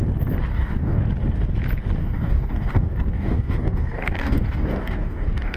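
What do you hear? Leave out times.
Wind buffeting a GoPro Hero3 Black's microphone over the rattle and clatter of a mountain bike and the crunch of its tyres riding down a rocky dirt singletrack, with a steady rush of noise throughout.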